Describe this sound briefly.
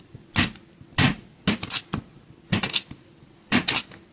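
Knife slicing boiled potato on a stainless steel plate.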